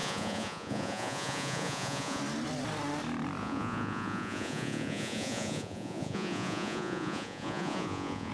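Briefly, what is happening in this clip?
Enduro dirt bike engines revving up and down over and over, the pitch rising and falling with short bursts of throttle. At times two engines overlap.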